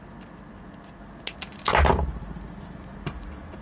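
Hand tools working a short length of hookup wire: a few light clicks, then a louder single clatter about two seconds in, with a brief ring-out.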